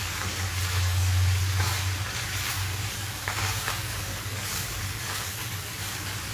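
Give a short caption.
Fried rice with vegetables sizzling in a hot kadai as it is stirred and tossed with a spatula, with occasional short clicks of the spatula against the pan.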